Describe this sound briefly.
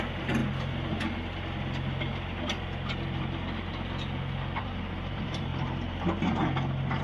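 John Deere 1020 tractor engine running steadily under load as it drags a grading box across a gravel driveway.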